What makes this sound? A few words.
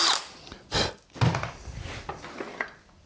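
drill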